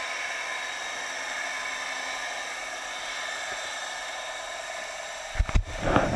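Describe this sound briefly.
Underwater ambience picked up by a GoPro Hero 3 in its waterproof housing: a steady hiss with faint steady tones.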